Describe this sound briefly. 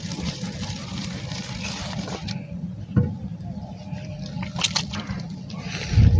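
Heavy stone potter's wheel turning on its pivot after being spun with a stick: a low, steady rumble.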